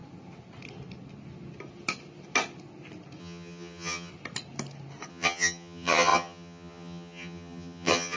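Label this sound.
spoon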